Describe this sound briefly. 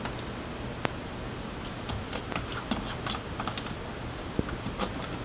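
A kitten's paws and claws tapping and scratching against mirror glass.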